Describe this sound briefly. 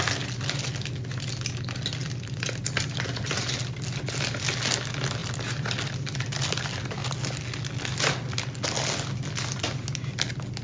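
Clear plastic packaging bag crinkling and rustling in irregular crackles as it is handled in the hands, over a steady low hum.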